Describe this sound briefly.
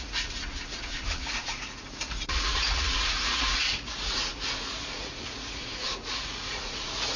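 Cloth and paper rubbing over a lacquered wooden plate as it is wiped by hand, with scattered small clicks.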